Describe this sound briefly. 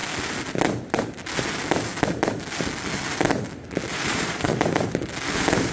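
Aerial fireworks going off.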